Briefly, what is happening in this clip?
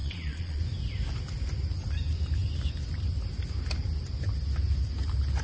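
Forest ambience: a steady high-pitched insect drone over a low rumble.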